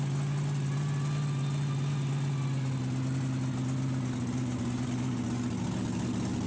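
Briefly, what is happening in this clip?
A 1500-horsepower monster truck engine, heard from inside its cab, running at a steady held speed.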